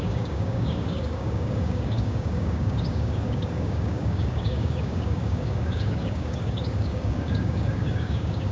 Rue de lArmide, La Rochelle, France - P@ysage Sonore - Landscape - La Rochelle COVID Flight of semi distant bells 9h
Bus, cars, pedestrians and at 4 ' > 9 o'clock, and flight of bells
4 x DPA 4022 dans 2 x CINELA COSI & rycote ORTF . Mix 2000 AETA . edirol R4pro